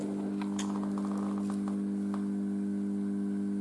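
A quiet steady hum of several tones that holds level throughout, with a couple of faint light clicks about a second and two seconds in.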